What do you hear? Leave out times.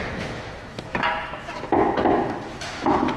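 Scattered light metallic clinks and taps of hand tools and steel parts as a drive shaft is worked into a car's front wheel hub.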